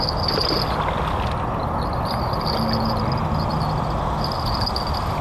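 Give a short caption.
Steady rush of a fast, flooded river.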